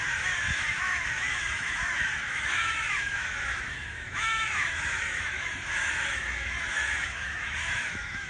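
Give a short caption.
Crows cawing over a dense, steady chatter of bird calls that runs on without a break, with a low rumble underneath.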